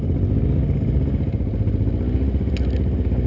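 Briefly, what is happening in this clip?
Sport ATV engine running steadily at low revs, its pitch wavering a little.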